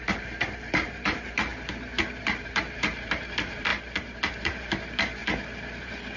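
Homemade rotor-ride model, a paper cylinder on a wooden dowel, being spun by hand, with sharp clicks at about three a second that die away near the end.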